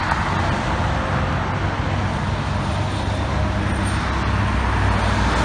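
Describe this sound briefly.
Heavy diesel dump trucks running as they pull through an intersection, over steady traffic noise.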